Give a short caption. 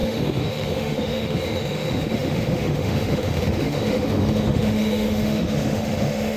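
TVS 50 moped's small two-stroke engine running at a steady cruising speed, heard from a vehicle riding alongside, under a constant rush of wind and road noise.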